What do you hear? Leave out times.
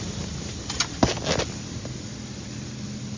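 Automatic car wash spraying water onto the car, heard from inside the cabin.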